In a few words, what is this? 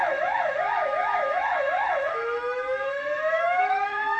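siren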